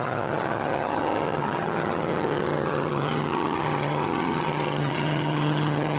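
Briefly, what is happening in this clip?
Heavy diesel truck engine running hard under load. Its note drops and picks up again a few times.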